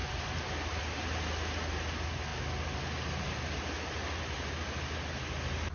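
Steady rush of wind and water from a boat moving across open lake water, with a low rumble underneath. It cuts off abruptly near the end.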